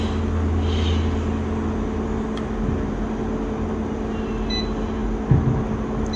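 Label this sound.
photocopier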